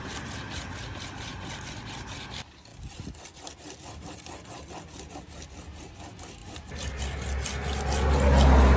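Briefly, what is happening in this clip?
A large curved fish-cutting knife sharpened by hand, its blade rubbed back and forth in quick rasping strokes across a flat abrasive disc.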